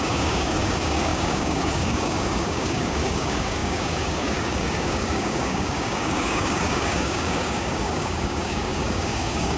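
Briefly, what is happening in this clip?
Sea surf.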